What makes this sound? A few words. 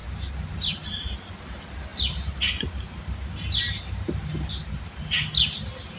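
songbird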